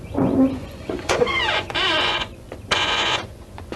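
Bird calls: a run of falling chirps, then two short buzzy trills of about half a second each, the second a moment after the first.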